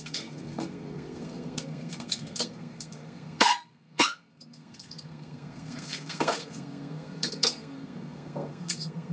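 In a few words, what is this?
impact wrench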